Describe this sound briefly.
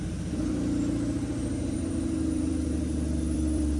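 Kenworth W900 semi truck's diesel engine pulling steadily while driving, heard from inside the cab.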